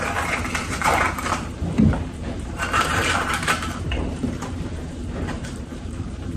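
A scoop loop's sharp-edged loop scraping and twisting inside a green bell pepper, cutting out the core and seeds in two faint spells of scraping. A soft thump about two seconds in.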